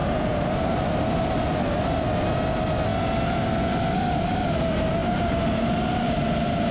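FPV racing quadcopter's motors whining at a steady high pitch that wavers slightly with throttle, over a constant rush of wind noise.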